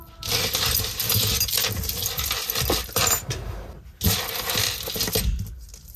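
Loose jewelry clinking and jingling as hands rummage through a box of it: chains, beads and metal pieces knocking together in two busy spells, dying away near the end.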